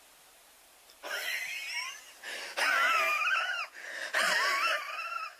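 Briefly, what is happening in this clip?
A person's high-pitched, wheezing laughter in three bursts, the pitch wavering up and down.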